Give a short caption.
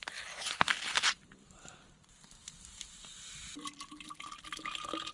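A couple of light clicks.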